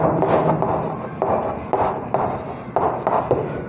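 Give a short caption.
Chalk writing on a chalkboard.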